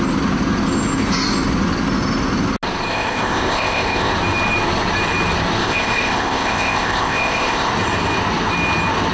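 Diesel bus and coach engines running, with a short air-brake hiss about one and a half seconds in. After a brief dropout, a coach's reversing alarm beeps steadily about twice a second over the engine noise.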